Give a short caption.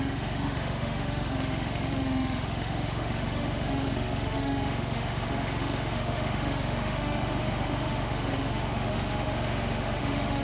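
Massey Ferguson tractor's diesel engine running steadily under load as it tows a heavily loaded trailer, with a constant engine note.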